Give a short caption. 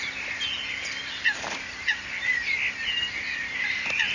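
Woodland birds chirping and calling: a steady scatter of short, quick, high chirps, with a few soft knocks.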